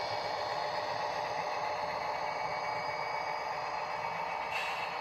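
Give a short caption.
Model train running past on the track: the rolling clatter of the freight cars' wheels.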